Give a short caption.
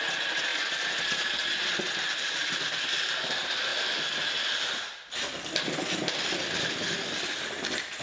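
Small combat robot driving on its wooden wheels over a concrete floor, its electric drive motors and gearing running. The sound cuts out and starts again many times as the robot stops and sets off.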